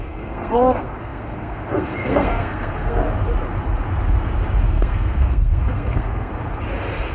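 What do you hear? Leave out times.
City street sounds: a tram at a stop, indistinct voices and traffic.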